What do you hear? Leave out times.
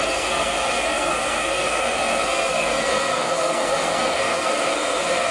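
Handheld hair dryer blowing steadily while drying a wet long-haired kitten's fur: an even rush of air with a few steady tones running through it.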